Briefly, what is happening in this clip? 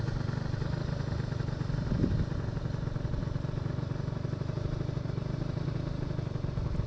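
Moped engine idling steadily with a low, even hum.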